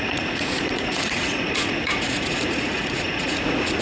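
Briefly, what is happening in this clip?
High-voltage arc from the flyback transformer (line output transformer) of a gutted Optima KM-12 CRT monitor: a steady sizzling hiss broken by irregular sharp snaps and crackles. The owner takes it that he has overdriven the flyback.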